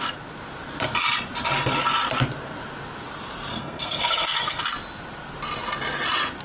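A table knife spreading and scraping wet chia-seed paste onto a clay Chia Pet figure, in several short scraping strokes, with a light click about a second in.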